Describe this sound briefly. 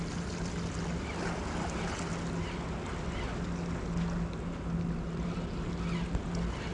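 Steady low hum of a vessel's engine, with small waves lapping and splashing on the rocks and some wind on the microphone.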